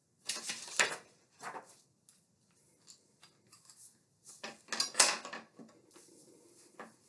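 Sharpie marker strokes on paper clipped to a whiteboard easel: scratchy drawing sounds, a longer run about half a second in and again around four and a half seconds in, with shorter strokes between.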